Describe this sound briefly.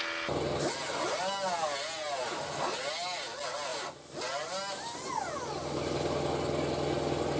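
Die grinder with a cut-off wheel cutting a fiberglass bumper flange. Its whine repeatedly dips and climbs back in pitch as the wheel bites into the fiberglass and eases off.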